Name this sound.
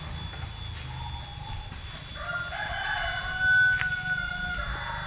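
rooster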